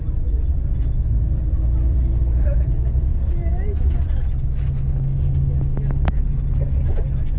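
Steady low rumble of a coach's engine and road noise heard from inside the passenger cabin while it drives along, the hum deepening slightly about four and a half seconds in.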